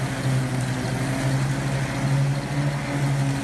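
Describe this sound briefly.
Ride-on lawn mower's engine running steadily under load while it cuts through blackberry brambles and tall grass.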